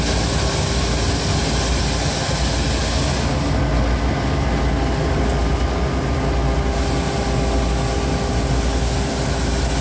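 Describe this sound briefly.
Schmidt Swingo 200+ compact street sweeper running steadily, its diesel engine rumbling under a loud hiss, with its two front side brushes spinning on brick pavers.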